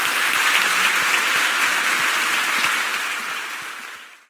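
Audience applauding, a dense patter of many hands clapping that fades out near the end and cuts off to silence.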